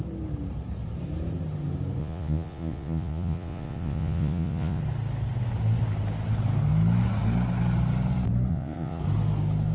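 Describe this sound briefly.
Off-road 4x4 engine revving up and down again and again on a trail, its pitch rising and falling.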